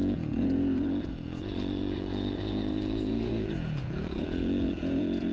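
Honda CRF250 four-stroke dirt bike engine being ridden, its revs rising and falling several times with the throttle, dropping low about three and a half seconds in before picking up again.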